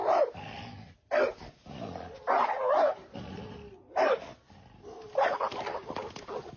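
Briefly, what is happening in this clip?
A dog barking at a snake, in quick clusters of two to four barks with short pauses between them, over and over.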